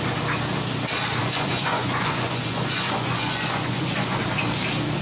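Front-loading clothes dryer running with a steady hum and rush, and scattered light clicks and taps over it at irregular intervals.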